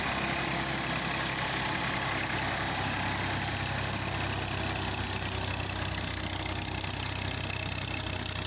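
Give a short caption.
Massey Ferguson 240 tractor's three-cylinder diesel engine running steadily under load as it drags a cultivator and wooden plank leveller through a flooded rice field. The engine fades slightly as the tractor moves away.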